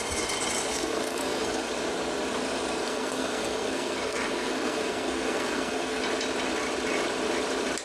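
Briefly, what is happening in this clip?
Benchtop drill press running, its bit cutting down through a wooden jig and the piston held in it, with a steady motor hum under a scraping cutting noise.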